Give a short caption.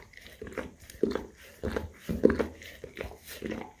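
An English cream golden retriever licking and nibbling at his own paw, heard close up.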